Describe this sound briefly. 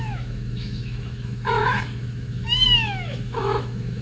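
Domestic cats meowing: a mother cat and her young kittens.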